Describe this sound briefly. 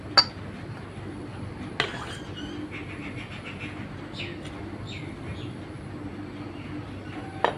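A few sharp clicks and knocks of piping tools and a spatula against stainless-steel mixing bowls.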